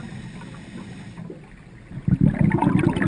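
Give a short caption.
Scuba diver breathing through a regulator underwater.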